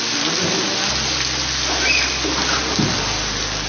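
Raw ribeye steaks sizzling on a hot Blackstone flat-top griddle, a steady hiss.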